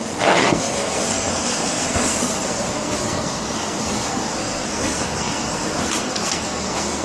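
Large format inkjet printer running as it prints, a steady mechanical noise from the carriage and paper feed. A brief loud scrape comes about half a second in, and two sharp clicks come near the end.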